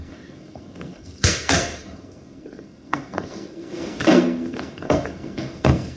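A series of sharp clicks and knocks of hard household objects being handled: two loud ones close together about one and a half seconds in, then a few more spaced out.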